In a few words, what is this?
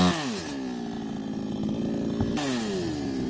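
chainsaw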